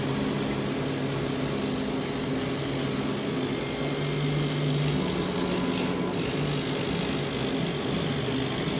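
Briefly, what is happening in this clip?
Laser cutting machine running as its head cuts a stencil outline: a steady machine whir with low hums, some of which shift in pitch as the head moves.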